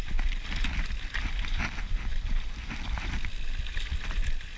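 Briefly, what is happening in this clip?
Mountain bike running fast downhill on a dirt singletrack: a steady wind rumble on the microphone with tyres rolling on dirt, and the bike rattling with frequent sharp clacks as it hits roots and bumps.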